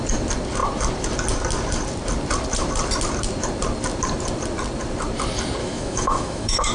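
A small metal utensil stirring a dry spice-and-sugar rub in a small glass bowl: faint scattered clinks, then a quick run of about ten clinks a second near the end.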